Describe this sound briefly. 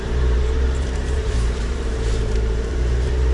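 Inside the cabin of a GWM P-Series bakkie on the move: a steady low rumble of engine and road noise that wavers a little in pitch, with a few faint clicks.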